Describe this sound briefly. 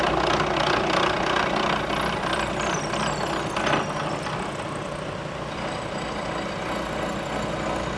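Vertical milling machine spindle running with a steady hum while a face mill cuts a bronze bar.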